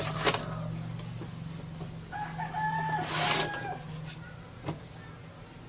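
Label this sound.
rooster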